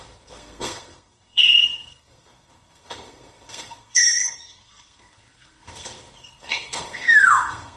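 Timneh grey parrot whistling and calling: a short sharp whistle, a loud harsh call about halfway, and a whistle that slides steeply down near the end, with softer rustling between.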